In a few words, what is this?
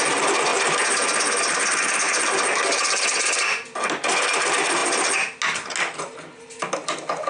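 hand file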